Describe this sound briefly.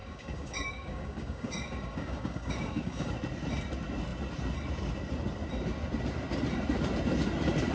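Metra commuter train passing close by.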